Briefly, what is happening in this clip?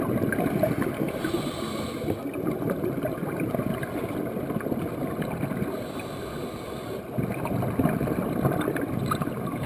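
Scuba breathing through a regulator, heard underwater.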